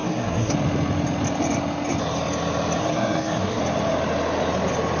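John Deere 5405 tractor's diesel engine running steadily under load as it pulls a laser land leveller, with an even low hum that holds the same pitch throughout.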